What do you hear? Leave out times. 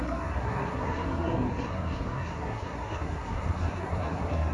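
Outdoor lakeside ambience.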